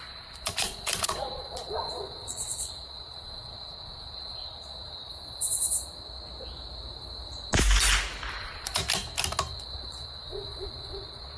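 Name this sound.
rifle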